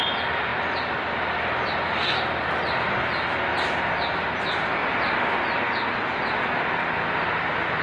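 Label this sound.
chicken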